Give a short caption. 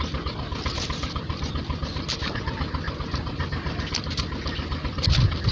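Light clicks and taps of wire being handled and twisted onto a PVC pipe cage frame.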